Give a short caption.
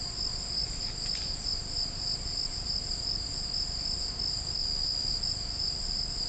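Steady chorus of forest insects.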